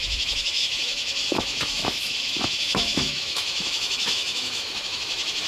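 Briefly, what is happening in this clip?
A steady chorus of insects.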